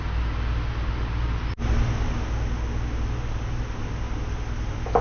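Steady low rumbling background noise with no speech, broken by a brief dropout about one and a half seconds in, with two light clicks near the end.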